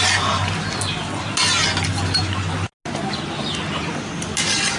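Wire-mesh strainer ladle scraping and clinking against a metal wok as boiled squid is scooped out of the water, with a few sharp clinks. The sound breaks off abruptly past the middle, then fainter clinks follow.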